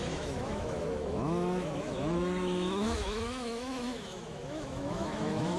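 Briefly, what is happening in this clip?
Several radio-controlled short course trucks racing, their motors whining and revving up and down in overlapping pitches as they accelerate and brake through the corners.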